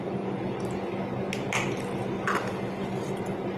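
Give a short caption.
Chunks of roasted clay and shale stone set down and shifted in a ribbed glass bowl.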